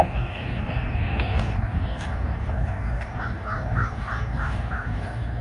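Young chicks peeping: one short peep just after the start, then a quick run of about six short peeps about three seconds in, over a steady low background rumble.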